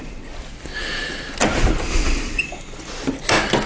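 Light handling and rubbing of plastic model parts, with a few small clicks and one sharp click about three and a half seconds in as a magnetic flap snaps into place on the scale model.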